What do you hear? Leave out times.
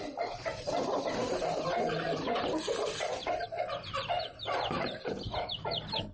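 Aseel chickens clucking almost without pause, mixed with the short peeps of chicks.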